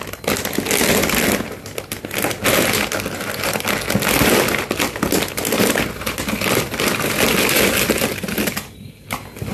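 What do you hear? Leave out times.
Plastic snack packets crinkling and rustling as a small child rummages through a pile of them, in irregular bursts.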